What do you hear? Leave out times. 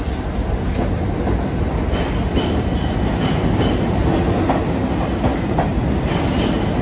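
New York City subway train running on the Brighton Line, its wheels clattering over the rail joints with a faint high wheel squeal at times.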